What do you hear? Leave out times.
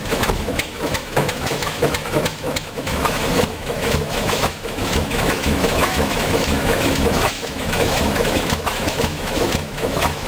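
Large antique stationary gas engine running, a loud continuous mechanical clatter and exhaust.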